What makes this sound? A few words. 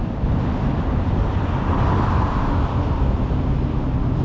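wind and traffic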